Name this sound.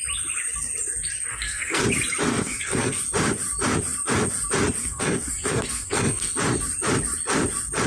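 bee smoker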